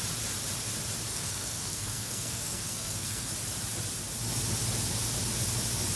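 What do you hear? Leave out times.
Case IH 2366 combine harvester running steadily.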